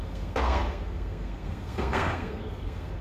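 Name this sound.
kettlebell lifting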